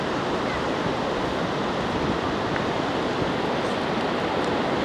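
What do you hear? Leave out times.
Steady, even rushing of wind and surf on an open beach.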